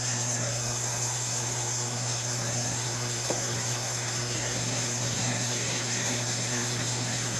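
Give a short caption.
Insects trilling steadily in the background over a steady low hum.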